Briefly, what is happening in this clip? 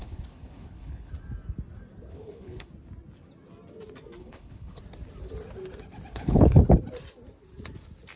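Domestic pigeons cooing in repeated soft, wavering calls.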